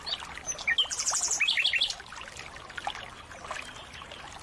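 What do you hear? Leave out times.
Common nightingale singing.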